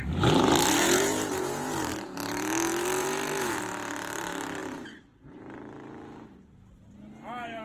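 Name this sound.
car engine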